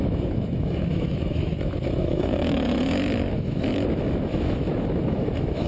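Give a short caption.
Dirt bike engine revving up and falling back over and over as it is ridden hard around a dirt track, heard on board. The throttle is shut off briefly a few times.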